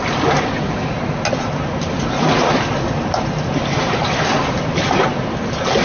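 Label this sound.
river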